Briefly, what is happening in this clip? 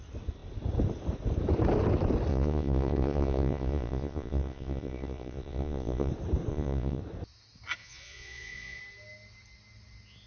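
Wind buffeting the microphone in irregular gusts.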